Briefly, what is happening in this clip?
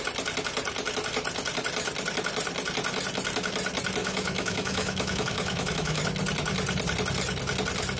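Sewing machine running, stitching a seam through the blouse fabric and its pinned lining with fast, even ticking of the needle.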